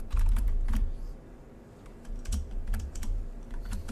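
Typing on a computer keyboard: a username and password keyed in as sharp key clicks, in two short runs with a pause of about a second between them.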